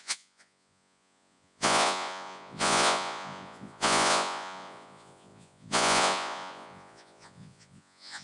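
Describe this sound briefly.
A 9mm Glock pistol firing nine shots, each with a short echo.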